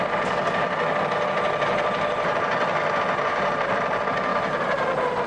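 Metal lathe boring a recess with a homemade R6M5 high-speed-steel boring tool at 185 rpm: a loud, steady cutting noise with a ringing tone over it. The tone slides down in pitch and the cut stops shortly before the end, the boring pass finished.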